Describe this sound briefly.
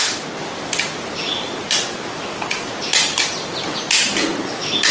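A handheld stapler snapping shut again and again, about a dozen sharp clicks spaced unevenly, as a disposable diaper is stapled to size. The loudest snap.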